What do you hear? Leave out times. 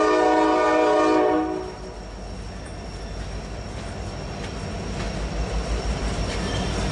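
Multi-note air horn of a CSX GE ES44DC diesel locomotive at the head of a freight train, sounding three blasts.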